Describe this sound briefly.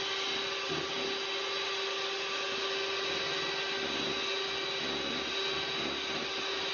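Electric hand mixer (Hamilton Beach) running steadily, its beaters whipping instant coffee, sugar and hot water into a thick meringue-like foam.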